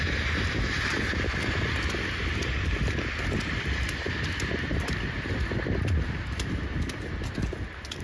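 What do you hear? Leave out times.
Footsteps in fresh snow.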